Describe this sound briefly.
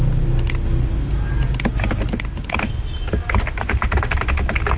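Typing on a computer keyboard.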